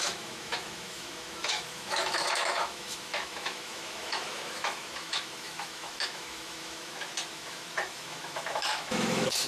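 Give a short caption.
Wooden slats knock and clack as they are set in place.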